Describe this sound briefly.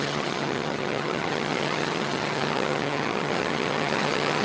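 Ocean surf breaking on a sandy beach.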